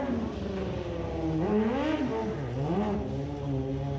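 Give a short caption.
A car drifting.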